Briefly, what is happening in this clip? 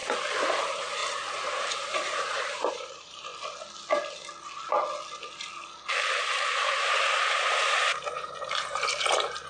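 A spatula stirring and scraping vegetables that sizzle in oil in an aluminium pressure cooker, clacking against the pot many times.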